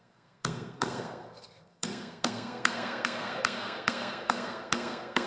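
Hammer driving nails into a pine board. Two setting taps come first, then a short pause, then about ten steady blows, roughly two and a half a second, each with a short metallic ring.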